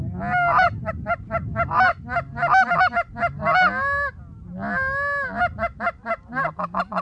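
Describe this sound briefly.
Canada geese honking and clucking: many rapid, overlapping calls.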